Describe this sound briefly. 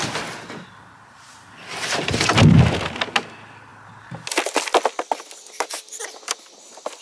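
A black rigid preformed plastic pond being set into its hole and stood in: rustling.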